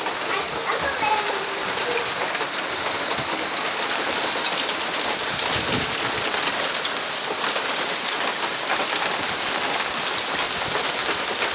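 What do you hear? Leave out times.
Small hail pelting a backyard: a dense, steady patter of pellets on gravel, grass and a wooden deck, thick with sharp little ticks.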